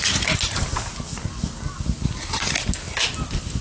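Tarot cards being handled and shuffled in the hands: a few faint, short clicks and rustles, in a scattered cluster near the start and a couple more about two and a half to three seconds in.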